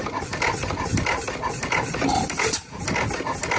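1908 Fairbanks Morse 4 hp Model T vertical stationary engine running on its first run, giving a sharp metallic clack about every two-thirds of a second.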